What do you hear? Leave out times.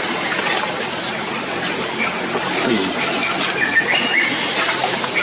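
Steady high-pitched insect drone, with short chirps scattered over it.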